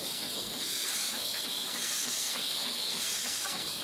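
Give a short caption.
Two 0-6-0 saddle-tank steam locomotives, a Hunslet Austerity and a Hudswell Clarke, working a double-headed train.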